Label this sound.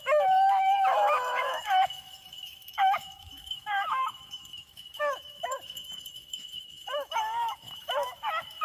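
beagle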